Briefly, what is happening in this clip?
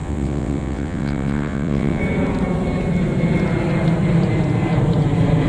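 Jet aircraft passing near, its low engine rumble growing steadily louder, with a faint high whine.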